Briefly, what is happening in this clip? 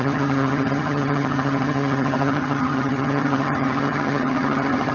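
Robinson R44 helicopter running at the hangar and lifting off.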